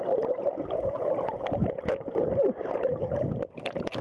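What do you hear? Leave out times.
Muffled sloshing and gurgling of sea water, picked up through a waterproof camera's sealed body while it is held underwater, with scattered sharp clicks and knocks throughout.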